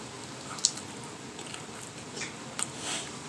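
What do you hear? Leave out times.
Close-miked mouth sounds of a person chewing a meatball: soft, wet clicks and smacks.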